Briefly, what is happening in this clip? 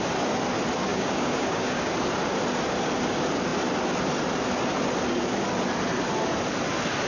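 MTR metro train running along the track behind the platform screen doors.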